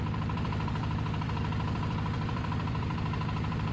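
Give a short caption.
25 HP diesel engine of a small hydraulic water-well drilling rig running steadily under load.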